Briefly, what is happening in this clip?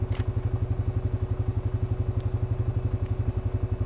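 Honda FourTrax Foreman ATV engine idling steadily while the machine stands still, with a few light paper crinkles and clicks from a trail map being unfolded.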